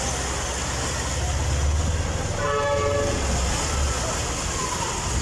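A vehicle horn honks once, a short flat tone of about half a second, about three seconds in, over a steady low rumble of background noise.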